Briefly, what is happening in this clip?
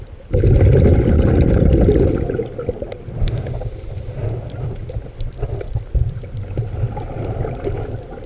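Scuba regulator breathing heard underwater, with the bubbling rumble of exhaled air.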